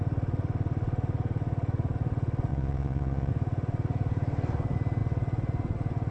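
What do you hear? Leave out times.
Royal Enfield Electra's single-cylinder engine running steadily, heard from the rider's position, with a few faint clicks.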